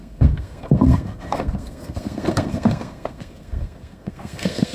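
Handling knocks from a timber batten being taken out from under a model railway baseboard: a few hollow wooden knocks and bumps, the loudest about a second in, then lighter clicks. Near the end a brief rustle of clothing and shuffling as he gets up off the floor.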